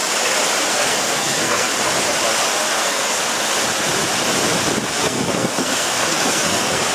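The Rio Horcones waterfall rushing down a rocky cascade between large boulders: a steady, even rush of falling water.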